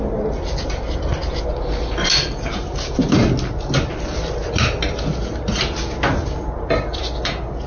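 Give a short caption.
Metal-on-metal knocks and clinks from hand tools working the rusty iron pivot joint of an old plow frame.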